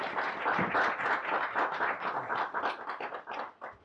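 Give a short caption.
Audience applauding at the close of a talk.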